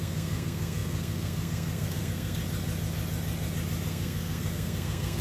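A Chevrolet 8.1-litre V8 idling with a steady, even low pulse. The engine is running rough, misfiring on cylinders 3 and 7 on bank 1.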